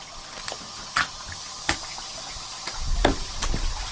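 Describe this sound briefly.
Water flowing and splashing, with scattered clicks and knocks.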